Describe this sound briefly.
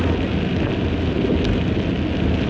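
Heavy rain drumming on a car's roof and windshield, heard from inside the cabin over the steady low rumble of the car and its tyres on the wet road.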